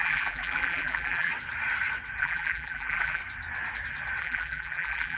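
Small handheld electric fan running close to the microphone: a faint, steady whir.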